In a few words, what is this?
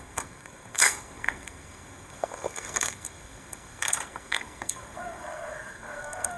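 crab shells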